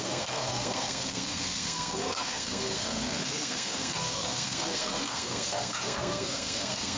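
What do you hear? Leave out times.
Shredded cabbage sizzling on a hot steel teppan griddle while metal spatulas mix and scrape through it: a steady frying hiss with frequent short clicks of metal on the griddle.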